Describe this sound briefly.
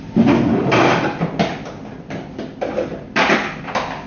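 Kitchen cupboard doors and drawers opening and shutting as dishes are put away.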